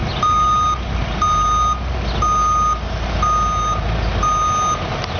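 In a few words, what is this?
backup alarm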